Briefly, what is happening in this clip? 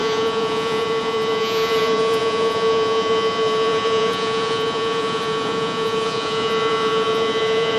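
Container crane machinery running on the moving spreader: a steady electric hum and whine made of several fixed tones over a rough mechanical noise.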